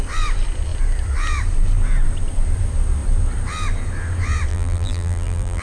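Birds giving harsh, arched calls: five loud ones at uneven intervals, with fainter calls between, over a steady low rumble. The sound fades out at the very end.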